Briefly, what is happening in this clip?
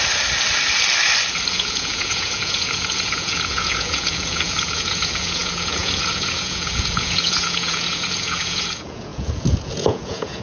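Pieces of meat, eggplant, zucchini and mushrooms sizzling as they fry in oil on a wide iron saj pan.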